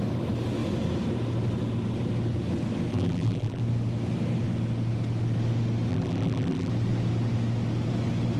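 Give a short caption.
A Beechcraft Baron's twin piston engines and propellers give a loud, steady drone heard from inside the cabin in cruise flight.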